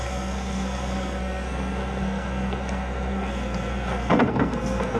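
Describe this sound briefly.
Volvo L70F wheel loader's diesel engine running under work, its pitch wavering up and down as the machine drives and works the bucket.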